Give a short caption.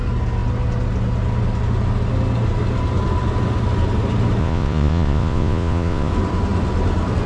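1968 Oliver 1750 tractor's 4.6-litre six-cylinder gasoline engine running steadily as the tractor drives out past the camera, a continuous low engine rumble with a thin steady high-pitched tone over it.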